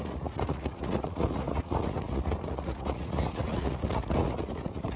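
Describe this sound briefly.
Storm-force wind buffeting the microphone: loud, continuous wind noise with rapid, uneven gusting flutter.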